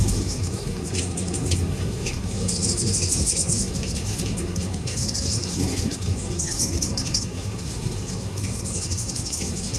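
A crowd of hummingbirds at feeders: bouts of high-pitched chittering and squeaky chip calls that come and go every second or two, over a steady low hum.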